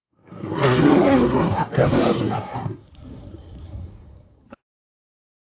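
A lion roaring: a loud roar in two surges, then a quieter low rumble that cuts off suddenly about four and a half seconds in.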